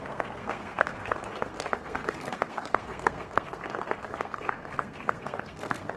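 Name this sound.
applause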